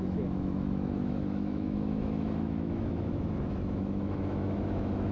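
A motor vehicle's engine running steadily while under way, with a low road rumble; its pitch drifts slowly, sinking slightly partway through.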